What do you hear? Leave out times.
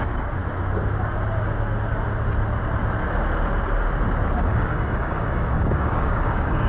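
Busy city street traffic.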